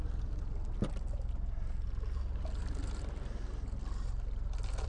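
Outboard motor running, a steady low rumble.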